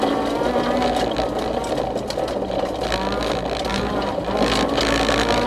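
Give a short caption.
Honda CRX rally car's engine heard from inside the cabin at speed on a gravel stage, its pitch climbing and dropping as it changes gear, over steady road and gravel noise.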